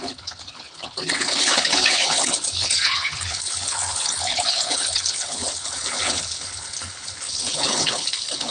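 Beaten egg frying in hot oil in a wok as an omelette, with a steady sizzle. Near the end a spatula works the omelette in the pan.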